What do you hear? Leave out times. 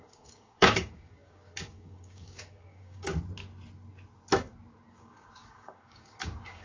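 Pieces of raw mutton chop dropped into an aluminium pressure cooker, making soft, irregular knocks and thuds against the metal pot, about four of them louder.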